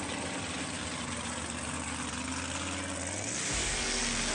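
Mud truck engine running hard as its oversized lugged tires spin in loose sand and dirt. Just before three and a half seconds in, the engine rises in pitch and gets louder, and a hiss of flung dirt comes in with it.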